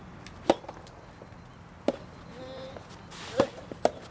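Sharp knocks of a soft tennis rally: rackets strike the rubber ball about every second and a half, with a few lighter knocks near the end.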